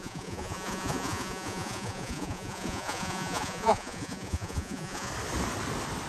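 Wind blowing across the microphone over a steady wash of water, with a brief vocal call about four seconds in.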